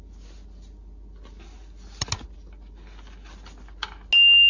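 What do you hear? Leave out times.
Two quick sharp clicks.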